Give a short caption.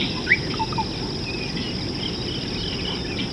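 Steady high-pitched insect drone.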